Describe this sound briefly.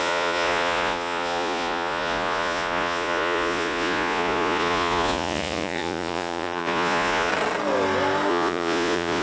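Supercharged, methanol-fuelled Holden Commodore doing a burnout: the engine is held high in the revs and wavers up and down over the noise of the spinning tyres.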